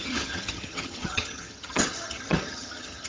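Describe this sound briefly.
Soft rustling of a towel rubbed over a newborn Yorkshire terrier puppy to stimulate it.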